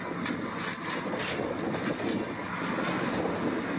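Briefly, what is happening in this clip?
New Holland 8360 tractor's six-cylinder diesel running steadily under load, driving an arm-mounted hedge cutter that chops through hedge branches with a constant crackle of snapping twigs.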